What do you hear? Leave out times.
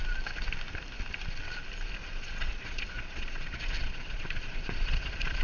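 Mountain bike rolling fast down a gravel track: steady tyre noise on the loose gravel, with scattered sharp knocks and rattles from the bike over bumps.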